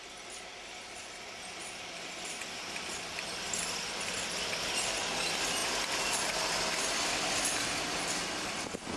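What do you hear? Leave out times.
Class 56 diesel-electric locomotive, with its Ruston-Paxman V16 engine running, growing steadily louder as it approaches.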